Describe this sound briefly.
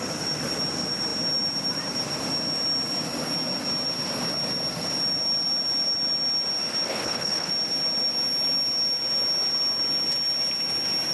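Potato washing line running: a steady rush of machinery and churning, frothing wash water, with a steady high-pitched whine over it.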